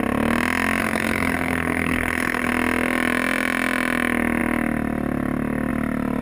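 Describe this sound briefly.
Yamaha Grizzly 700 ATV's single-cylinder engine being throttled through deep water.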